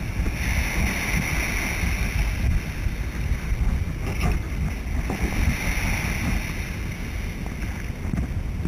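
Small waves washing onto a rocky, sandy shore, the surf swelling twice, about half a second in and again around five and a half seconds in.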